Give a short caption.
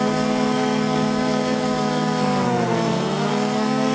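DJI Phantom 2 quadcopter's four brushless motors and propellers whining steadily, heard from the drone's own onboard camera.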